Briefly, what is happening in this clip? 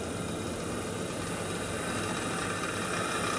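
HO-scale brass Overland Models Union Pacific Dash 8-40CW model locomotive running on its track.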